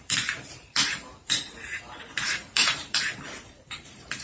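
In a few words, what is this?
spoon and bowl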